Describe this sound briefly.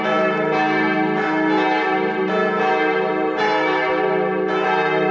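Several church bells ringing together as a partial peal (Teilgeläut), their strokes overlapping in a steady, continuous mass of ringing tones.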